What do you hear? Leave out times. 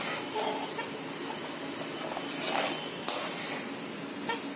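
Peanuts deep-frying in hot oil in a kadhai: a steady sizzling hiss, with a few scrapes of a metal spoon stirring and scooping them out.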